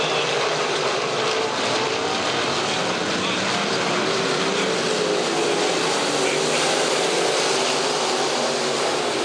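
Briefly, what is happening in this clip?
A pack of B-Mod dirt track race cars' V8 engines running at racing speed, a loud, steady drone of many engines at once. Their notes rise and fall as the cars accelerate and lift through the turns.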